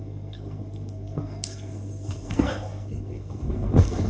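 Mouth sounds and breathing of a man with a hot chili in his mouth: small wet clicks and smacks, with a sharper breath about four seconds in.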